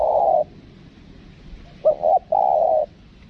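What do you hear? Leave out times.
Spotted dove cooing: repeated hoarse coos, mostly in groups of two or three with short pauses between them.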